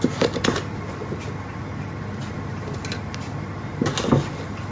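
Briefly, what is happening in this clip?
Small clicks and taps of a plastic measuring spoon against plastic containers and the bread-machine pan while dry ingredients are spooned in.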